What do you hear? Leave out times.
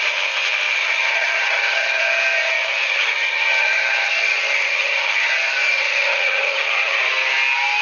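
Corded angle grinder with a thin cutting disc cutting through steel plate held in a bench vice.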